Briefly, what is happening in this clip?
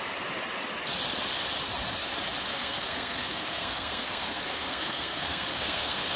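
Small waterfall and mountain stream rushing over granite rock in a steady, even roar of water.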